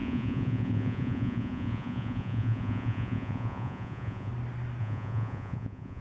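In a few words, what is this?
airplane engine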